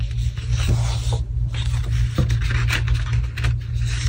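Sheets of printed paper rustling and sliding against one another as they are leafed through by hand, faint, with a few soft ticks. A low steady hum runs underneath.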